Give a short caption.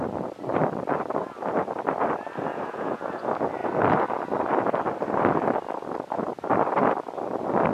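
Wind gusting across the camera microphone, a rough, uneven rushing that swells and fades several times.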